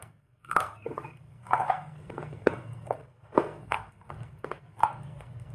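Black slate being chewed close to the microphone: a run of sharp, gritty crunches, about two a second.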